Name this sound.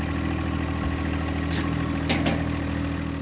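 tractor engine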